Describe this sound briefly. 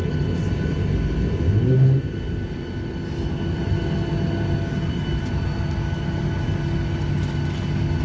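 Airliner jet engines running steadily as the plane taxis, heard inside the cabin as a hum of several fixed tones.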